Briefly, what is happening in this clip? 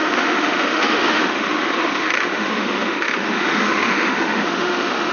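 Steady engine running sound, like a small tractor engine at idle.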